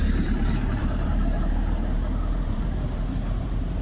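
Steady low rumble of road traffic, a motor vehicle going by, easing off slightly toward the end.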